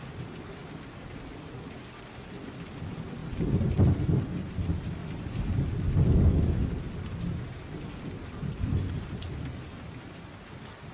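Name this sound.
thunderstorm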